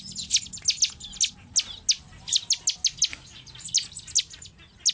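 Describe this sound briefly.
Bar-winged prinia (ciblek) singing energetically.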